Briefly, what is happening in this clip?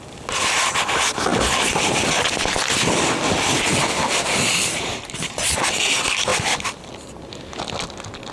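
Plastic packaging and paper pages of a magazine crinkling and rustling as they are handled.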